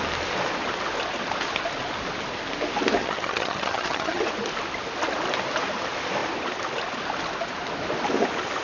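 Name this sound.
thunderstorm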